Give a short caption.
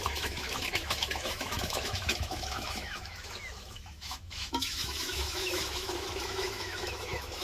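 Water poured from a plastic jerrycan into metal kettles, in four long pours with short breaks between them.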